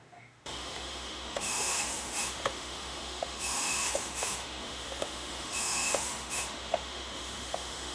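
Utility knife blade scoring and cutting through a thin clear plastic cup: a series of short scratchy strokes, each up to about half a second long, with small clicks between, over a steady low hum. The strokes stop about two-thirds of the way through.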